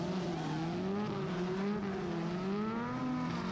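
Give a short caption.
Two drift cars, a Mazda RX-7 FC and a Nissan S-chassis, drifting in tandem.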